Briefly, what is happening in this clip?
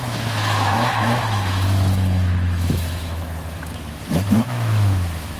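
Datsun 510 engine revving hard as the car slides with its rear tires squealing, fitted with a new Subaru limited-slip rear differential.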